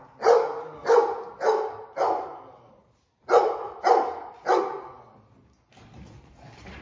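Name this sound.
dog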